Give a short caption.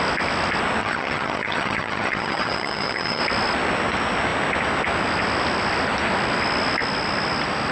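Insects calling in short high trills that repeat over a steady hiss.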